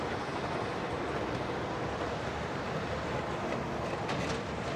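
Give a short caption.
International Harvester 3588 2+2 tractor's DT-466B six-cylinder turbo diesel running steadily as the tractor drives along.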